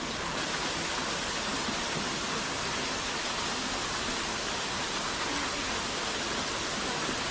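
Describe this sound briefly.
Steady rush of falling water, loud and unchanging.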